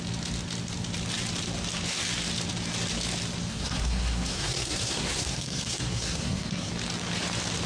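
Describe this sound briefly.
Gloved hands rubbing and kneading oiled skin in a massage: irregular swishing, crinkling rustles of the plastic gloves, with a steady low hum underneath.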